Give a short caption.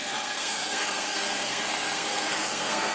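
Benchtop table saw running and ripping wooden boards lengthwise along its fence: a continuous loud whine with cutting noise, its pitch sagging and recovering a few times as the wood is pushed through.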